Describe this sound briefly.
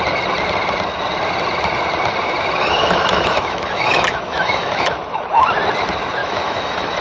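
Axial SCX10 RC crawler's electric motor and gearbox whining, the pitch rising and falling with the throttle as it drives over crusty snow, heard from a camera mounted on the truck.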